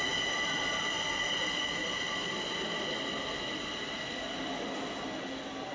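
Kaohsiung MRT Red Line train pulling away from the station: running noise with a steady high-pitched whine that slowly fades as the train recedes.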